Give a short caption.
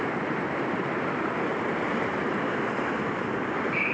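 Steady rush of breaking surf and white water, with wind on the microphone.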